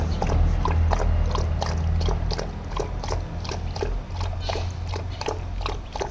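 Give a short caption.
Puppy lapping water from a plastic bucket.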